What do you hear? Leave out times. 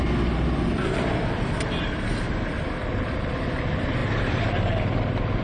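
Road traffic passing on a wet highway: trucks and buses driving by.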